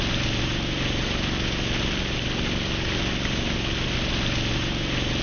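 An engine running steadily, with a thick stream of pumped water gushing out and splashing onto the lake surface as a swamped speedboat is pumped dry.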